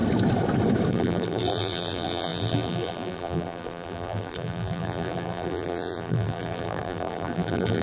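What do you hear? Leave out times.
Scuba diver breathing through a regulator underwater.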